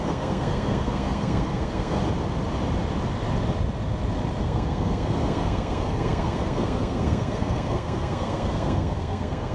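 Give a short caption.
Motorcycle engine running at road speed under heavy wind rush on the microphone, its note rising several times as it accelerates.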